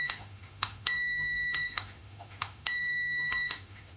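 Multimeter continuity beeper giving a steady high beep about a second long each time the flashlight's tail-cap switch is clicked closed across the test probes, with a sharp switch click at the start and end of each beep. The switch closing the circuit sets off the beep: the end of one beep just after the start, then two full beeps.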